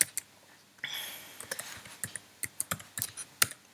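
Computer keyboard keys clicking in an irregular run as a word is typed.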